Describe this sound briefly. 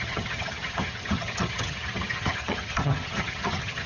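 Chopped mortadella in a mayonnaise-ketchup sauce sizzling in a pan, with a spatula scraping and knocking against the pan as it is stirred.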